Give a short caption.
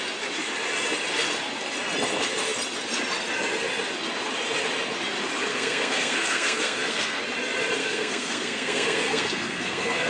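Freight train cars rolling past close by at speed: a steady, loud rush of steel wheels on the rails with clickety-clack over the rail joints and some wavering wheel squeal.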